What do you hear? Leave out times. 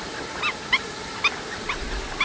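A flock of waterfowl calling.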